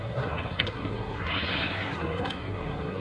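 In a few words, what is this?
cat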